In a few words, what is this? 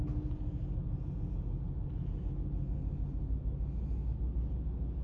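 diesel train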